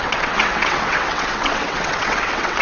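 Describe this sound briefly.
Audience applauding.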